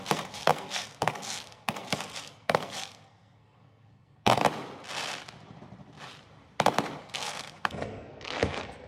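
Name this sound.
fireworks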